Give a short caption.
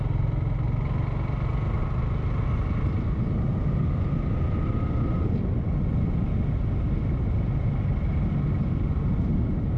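Motorcycle engine running steadily with road and wind noise while riding.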